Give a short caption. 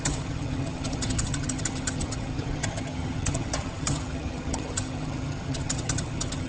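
Typing on a computer keyboard: irregular key clicks, several quick runs of strokes, over a low steady hum.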